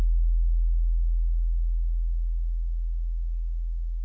second recording of the subsonic sound of the sound and light installation by finnbogi petursson